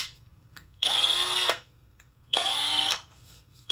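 Cordless drill fitted with a countersink bit, triggered in three short bursts; each burst is a motor whine that rises as it spins up and then holds steady. A sharp click comes just before the first burst.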